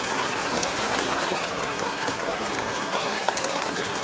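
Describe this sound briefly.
Swift river current flowing past close by, a steady rush of water.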